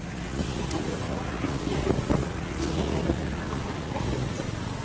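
Engine noise of a passing motor vehicle, swelling to its loudest in the middle and then fading away.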